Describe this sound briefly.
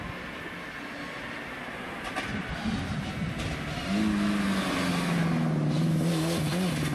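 Mitsubishi Lancer Evolution rally cars' engines revving hard as they pass at speed, the pitch climbing and dropping again and again through gear changes, with some tyre squeal.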